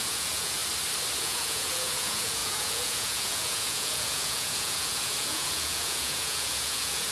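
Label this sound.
rushing noise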